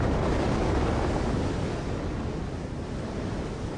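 Ocean surf: a steady rush of waves washing on a beach, easing slightly in level.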